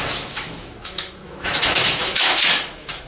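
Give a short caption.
A series of about nine sharp knocks and cracks, irregularly spaced with some close pairs, each ringing briefly in a small room.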